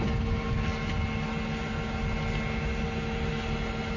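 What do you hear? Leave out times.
Tata Hitachi Super+ diesel crawler excavator running steadily.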